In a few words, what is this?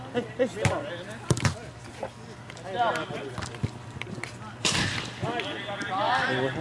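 soccer ball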